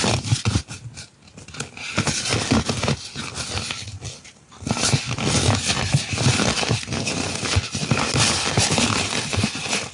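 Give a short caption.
A curled strip of printed calendar paper handled and unrolled by hand.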